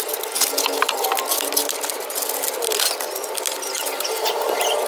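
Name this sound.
floral foam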